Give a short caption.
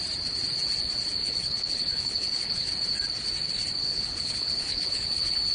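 Steady high-pitched trilling of night insects, unbroken throughout. A few low bumps sit underneath it.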